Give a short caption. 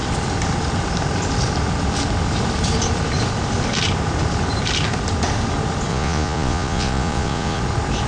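A steady mechanical hum that holds several fixed tones over a low rumble, engine-like and unchanging, with scattered small clicks and knocks.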